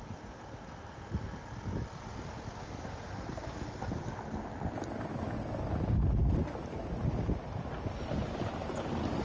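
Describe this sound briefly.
City street ambience with traffic going by, broken by gusts of wind buffeting the microphone.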